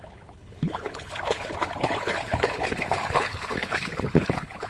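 A dog wading through shallow lake water, splashing and sloshing in quick irregular strokes that pick up about half a second in.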